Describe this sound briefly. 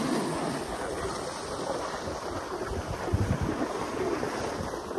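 Wind buffeting the microphone at riding speed, over the hiss and scrape of snowboard edges on groomed snow.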